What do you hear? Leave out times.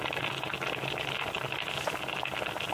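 Thick tomato sauce bubbling in a pot, with irregular small pops of bursting bubbles over a low steady hum.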